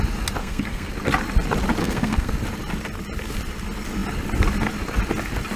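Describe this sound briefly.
Specialized Turbo Levo electric mountain bike rolling over a rough dirt and stone trail: tyres crunching on the ground and the bike rattling with frequent sharp knocks and clicks.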